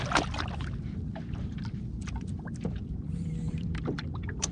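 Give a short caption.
Water lapping and slapping against the hull of a small open skiff, with scattered knocks and clicks from fishing rods and reels being worked.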